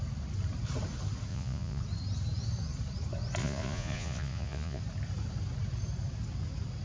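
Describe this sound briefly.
Water splashing and trickling as a macaque paws at and wades through shallow pond water.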